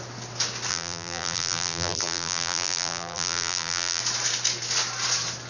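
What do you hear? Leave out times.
Indistinct, wordless voice sounds such as whispering or murmuring over a steady low hum.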